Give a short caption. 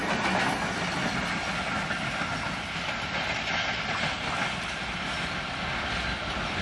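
A passenger train's coaches roll past on the rails with a steady clickety-clack of wheels and rattling, the sound slowly fading as the train draws away.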